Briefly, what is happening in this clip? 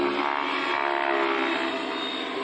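Align T-Rex 550E electric RC helicopter in flight overhead.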